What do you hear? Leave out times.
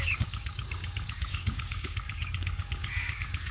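Outdoor birds calling.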